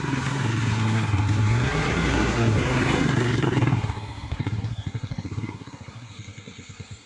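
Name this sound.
motorcycle engine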